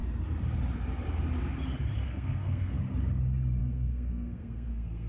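Low, steady rumble of a motor vehicle engine running, with a low hum that swells a little about three seconds in.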